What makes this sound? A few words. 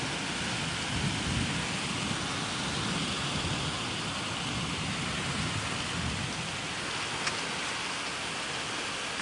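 thunder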